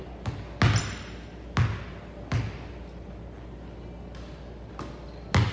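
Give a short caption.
Basketballs bouncing on a hardwood gym floor in irregular dribbles, shots and catches, the hits echoing in the hall, with short high squeaks from sneakers on the court in between.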